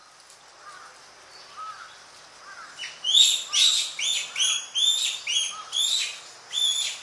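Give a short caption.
Japanese macaques screaming close up in aggressive calls.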